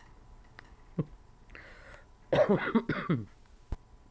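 A man coughs once, a loud rough sound of about a second that starts about two and a half seconds in. Around it come small clicks as the disassembled pistol's parts are handled, with one sharp click just before the end.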